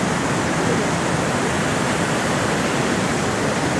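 Steady rush of falling water from a waterfall, an even hiss with no breaks.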